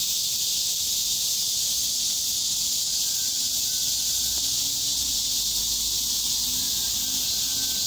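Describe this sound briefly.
Dense, steady high-pitched chorus of insects shrilling without a break, with a faint low rumble beneath.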